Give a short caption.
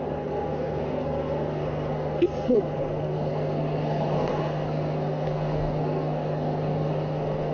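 Interior sound of an Infiniti G35's 3.5-litre V6 with a straight-piped 3-inch exhaust, no catalytic converters and a single Magnaflow muffler.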